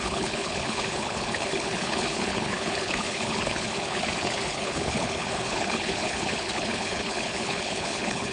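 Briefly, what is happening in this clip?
Steady trickle of shallow water running along a small irrigation ditch.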